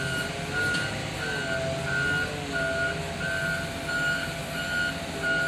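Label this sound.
backup alarm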